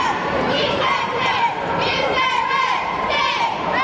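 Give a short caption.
A squad of young girl cheerleaders shouting a cheer together, high voices calling out in a quick repeated rhythm, with crowd voices around them.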